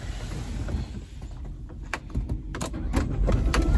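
Low car engine rumble inside the cabin, with several sharp clicks and knocks from handling the dashboard controls. The rumble grows louder about three and a half seconds in.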